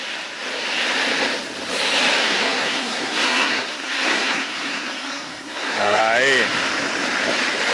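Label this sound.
snow sliding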